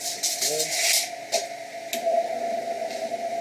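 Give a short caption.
Benchtop drill press motor running with a steady hum.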